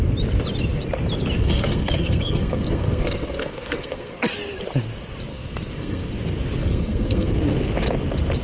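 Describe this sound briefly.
Wind rushing over a helmet-mounted camera's microphone and tyre rumble as a bicycle rides fast over a dirt track and grass, with scattered clicks and rattles from the bike.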